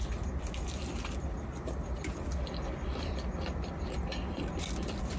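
A person biting into and chewing a chicken sandwich: soft, scattered mouth clicks over a low steady rumble inside a car.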